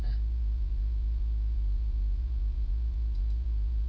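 Steady electrical mains hum with a stack of overtones in the recording, loud and unchanging, with a brief faint sound about a third of a second in.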